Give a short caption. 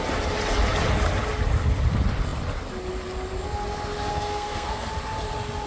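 Wind buffeting the microphone and small waves washing over shoreline rocks, with a faint held tone that shifts pitch in slow steps.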